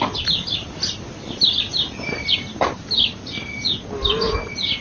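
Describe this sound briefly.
Birds chirping.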